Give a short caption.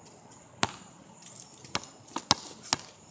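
Basketball bouncing on an asphalt court as a player dribbles and shoots.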